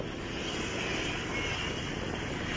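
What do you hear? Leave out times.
Riding on a motorbike: the engine running and wind and road noise rushing over the microphone, heard as an even, steady rumble.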